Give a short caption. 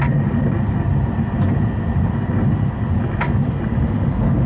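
JR East E353 series electric train running, heard from inside a motor car: the IGBT-VVVF inverter and traction motors give a whine that slowly rises in pitch as the train picks up speed, over a steady rumble of wheels on rail, with a few sharp clicks.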